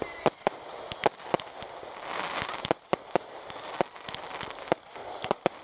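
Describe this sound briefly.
Aerial fireworks display.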